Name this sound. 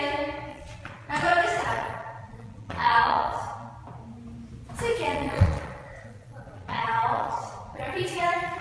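woman's voice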